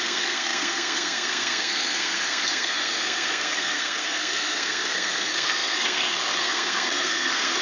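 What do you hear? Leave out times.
iRobot Roomba robot vacuum running, a steady hum of its motors and brushes.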